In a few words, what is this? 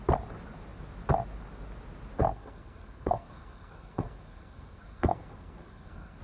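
hoe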